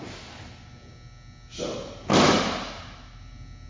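Taekwondo form movements: a brief swish at the start, then a rushing swish and a sudden sharp snap a little after two seconds, the loudest sound, trailing off over most of a second, as a strike or kick snaps the uniform.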